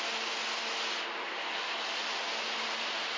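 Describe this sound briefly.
An R160 subway train standing at the station platform.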